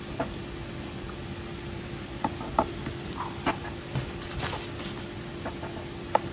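Chef's knife slicing through a soft milk-soaked sponge cake in a glass baking dish: faint scattered clicks and taps as the blade meets the dish, the loudest near the end, with a brief rustle a little before five seconds in.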